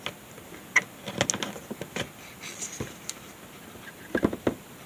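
Light, scattered clicks and taps of small-parts handling as test probes and an LCR meter are picked up and a probe tip is set against a capacitor on a circuit board; the sharpest click comes about a second in and two more cluster near the end.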